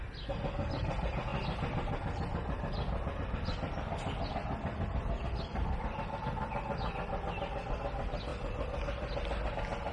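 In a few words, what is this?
vehicle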